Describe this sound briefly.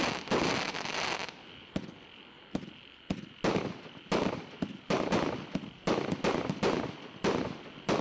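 A 200-shot, 1.25-inch consumer firework cake (fireworks battery) firing salvos of shells that pop and crack.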